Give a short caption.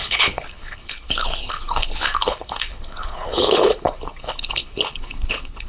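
Close-miked chewing and crunching of dahi bhalla topped with crunchy sev, with short clicks of a spoon.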